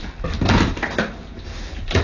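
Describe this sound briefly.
Cardboard box being opened.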